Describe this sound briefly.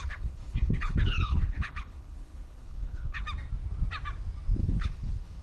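Gulls calling from a rooftop colony: several birds giving short, harsh, repeated calls that overlap.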